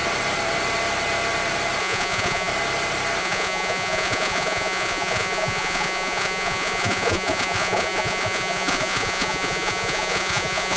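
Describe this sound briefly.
2010 Honda Civic's petrol engine idling steadily.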